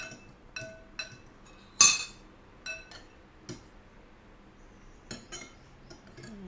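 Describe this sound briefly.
Spoons and tableware clinking against dishes and bowls as food is served at the table.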